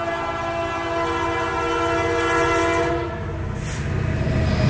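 Train horn sounding one held chord over the low rumble of a moving train. The horn stops about three seconds in, and the train noise builds toward the end.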